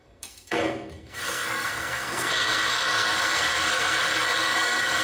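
A click under a second in, then a small electric motor starts up with a steady rush of air and a whine in it, stepping up louder about halfway through.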